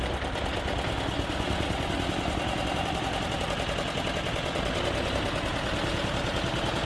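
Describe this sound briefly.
Engines of several vintage farm tractors running as they drive slowly past one after another.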